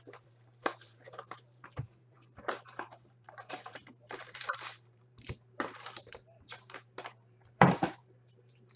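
Upper Deck Trilogy hockey card packs being handled and torn open by hand, their foil wrappers crinkling in a run of short, irregular rustles, with one sharper knock about seven and a half seconds in. A faint steady low hum sits underneath.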